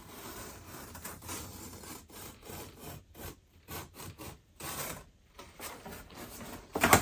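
A small knife slitting the packing tape on a cardboard box: uneven scratchy strokes with short pauses. Near the end comes a louder rustling burst as the box is pulled open.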